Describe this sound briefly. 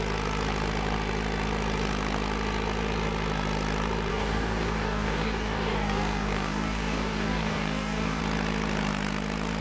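Tractor engine running steadily under load while pulling a two-bottom moldboard plow through sod.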